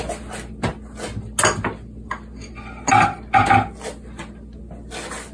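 Kitchen dishes and utensils clattering: several light clicks and knocks, then two louder clinks with a short ring about three seconds in.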